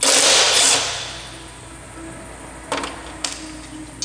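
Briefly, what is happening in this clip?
3/8-inch cordless impact wrench hammering in bursts as it loosens bolts along the top of a truck fender: five bursts.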